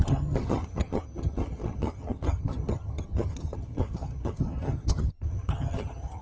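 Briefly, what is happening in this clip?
Close-miked crunching and chewing of crisp, crumbly cookies and puffed-rice bars: a dense, continuous run of crackly bites.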